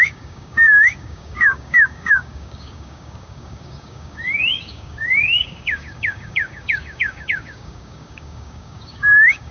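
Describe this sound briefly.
A person whistling short phrases of slurred notes and a songbird in the trees answering with quieter phrases of upward sweeps and a quick run of falling notes, the two taking turns. The close whistling is the loudest sound.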